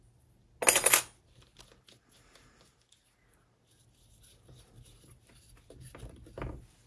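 Small metal parts of a magnetic base indicator holder arm being handled and assembled: a short rattle of sharp metallic clicks about a second in, then quieter handling of the metal parts and a duller knock near the end.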